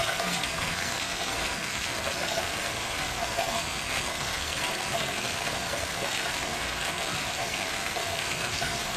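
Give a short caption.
Aquarium water trickling and bubbling steadily.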